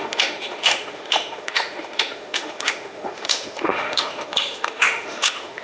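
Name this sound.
eating noodles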